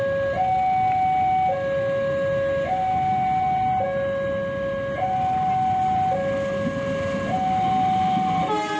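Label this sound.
level crossing alarm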